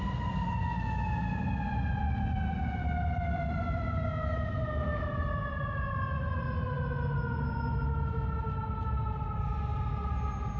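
Fire engine siren slowly winding down, one long steadily falling wail that coasts down in pitch the way a mechanical siren spins down, over the low rumble of the idling truck engine.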